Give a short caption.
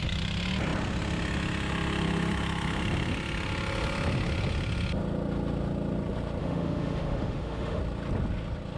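Small engine of a portable water pump running steadily, drawing water out of a tidal pool through its suction hose.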